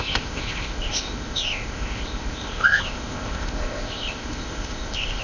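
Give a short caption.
Birds chirping and calling faintly in short, scattered notes.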